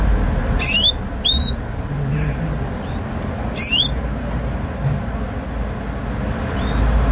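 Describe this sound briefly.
Spanish Timbrado canary singing.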